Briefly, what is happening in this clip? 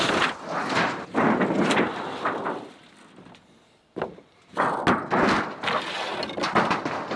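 Rough-sawn boards being pulled off a lumber stack and dropped, with repeated wooden thunks and clatters and boards scraping over each other, while old sheet-metal roofing is lifted off the pile.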